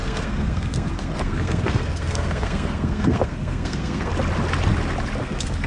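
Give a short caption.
Jet ski engine running steadily at low trolling speed, with water slapping against the hull in scattered short splashes and some wind on the microphone.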